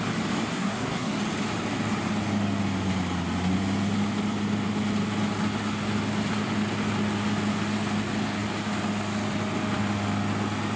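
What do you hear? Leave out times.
Kubota DC-93 rice combine harvester running under load as it cuts standing rice, its diesel engine giving a steady low drone.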